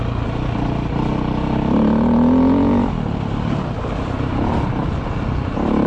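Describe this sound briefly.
Off-road motorcycle engine running while riding, its pitch climbing and dropping several times with the throttle, over a steady rushing noise.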